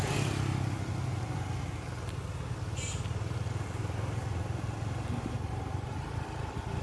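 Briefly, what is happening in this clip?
Motorcycle running at a steady pace along a road, heard from the rider's seat as a continuous low rumble, with a few brief sharp knocks or clatters.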